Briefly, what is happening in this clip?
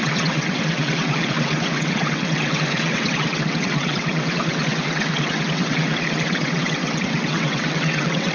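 Water trickling steadily down a shallow channel dug through sand. This is a small drainage ditch running freely again after being cleared of the sand that had plugged it.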